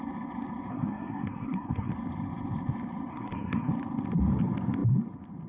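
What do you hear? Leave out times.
Muffled underwater sound through a waterproof camera housing.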